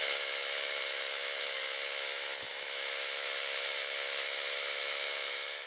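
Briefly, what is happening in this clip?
Power drill boring a bolt hole into rock with a masonry bit, the motor running steadily with a held whine under the grinding of the bit.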